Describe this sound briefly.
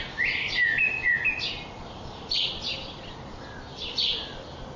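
Small songbirds chirping: a steady stream of short, high chip notes from several birds.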